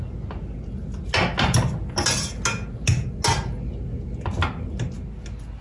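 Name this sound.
saucepan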